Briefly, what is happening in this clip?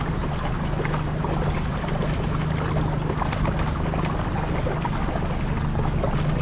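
A small motor boat's motor running steadily under way, a low hum.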